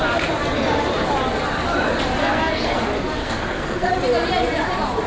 華勛市場, Zhongli Dist., Taoyuan City - Traditional market
Traditional market, Traffic sound, Binaural recordings, Sony PCM D100+ Soundman OKM II
Taoyuan City, Taiwan, 29 November 2017, 08:30